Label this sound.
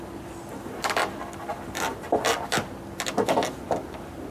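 lumber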